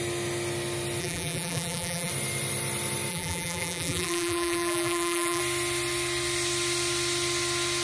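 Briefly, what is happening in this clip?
Stone CNC router's spindle running with a steady high whine and overtones.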